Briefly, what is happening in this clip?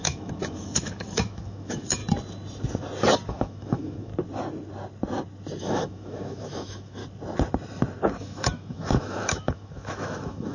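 Handling noises from a metal RC car pit stand with a foam top: scattered sharp clicks, taps and short scrapes.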